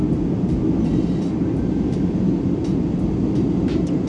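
Steady low roar of a Boeing 777-300ER airliner's cabin in cruise flight, heard up close, with a few faint ticks over it.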